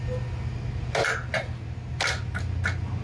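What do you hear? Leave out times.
Hand-tool work on a car clutch pressure plate: a few scattered knocks and clicks.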